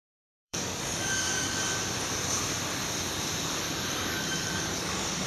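EVA/PE foam splitting machine running as foam is fed through its rollers: a steady mechanical noise with a low hum and a faint high whine that comes and goes, starting abruptly about a second in.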